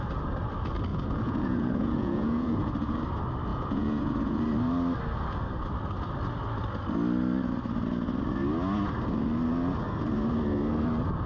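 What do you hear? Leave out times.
KTM EXC 300's single-cylinder two-stroke engine being ridden hard, its note climbing and dropping back again and again as the throttle is opened and closed.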